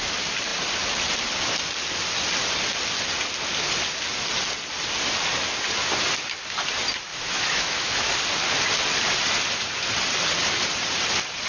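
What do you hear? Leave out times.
Heavy thunderstorm rain pouring steadily: a dense hiss with scattered little drop ticks close by.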